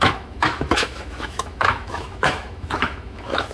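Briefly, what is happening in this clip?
Shopping items being handled and put away: a string of clicks, knocks and packaging rustles, with longer bursts of rustling now and then.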